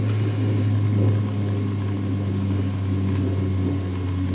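A steady low machine hum, with a faint series of quick high beeps from about two seconds in until about four seconds in.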